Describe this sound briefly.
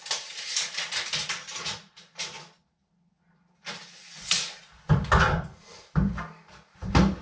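Handling noise of measuring and marking on a wall from a stepladder.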